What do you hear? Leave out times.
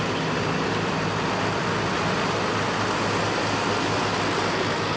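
Several farm tractors, vintage and modern, driving slowly past one after another with their diesel engines running steadily at low revs.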